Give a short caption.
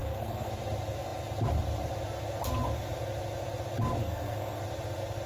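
Converted Grizzly G0704 CNC mill making short stepper-driven probing moves to find the edge of the stock: a steady machine hum with four sudden thumps, each trailing off in a short falling tone.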